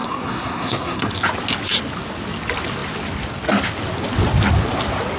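Scattered small clicks and knocks from a fishing rod, reel and tackle being handled, over a faint steady wash of the sea, with a short low rumble a little past halfway.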